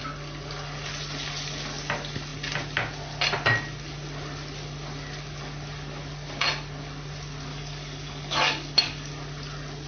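Curry base sizzling in hot oil in a cooking pot while it is stirred, the spoon knocking against the pot several times.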